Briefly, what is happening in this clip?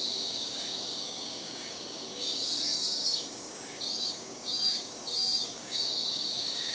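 Insects singing.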